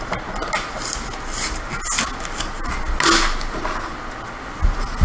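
Trading cards being handled: faint rustling and light taps, with one sharper click about three seconds in.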